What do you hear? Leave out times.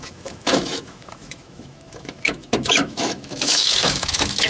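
Aluminium diamond-plate bumper cover being handled and opened over a winch: a run of light metal clicks and clanks.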